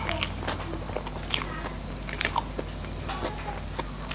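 Fingers squishing and mixing rice with mashed taro-leaf bharta on a plate, with small wet clicks and smacks, then mouth chewing and lip smacks as a handful is eaten near the end.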